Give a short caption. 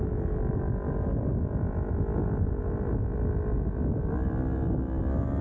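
Kawasaki Ninja 250R parallel-twin engine with aftermarket headers and exhaust, heard from the rider's seat under acceleration.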